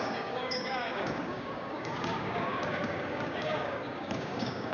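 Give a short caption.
Basketball game play on a hardwood gym floor: the ball bouncing, sneakers squeaking in short high chirps, and players and spectators calling out, all echoing in the hall.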